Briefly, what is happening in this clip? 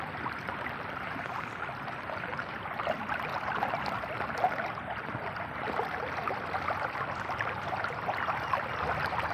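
Steady water noise of rain falling on shallow, flowing floodwater, with a fine patter of small drops and splashes throughout.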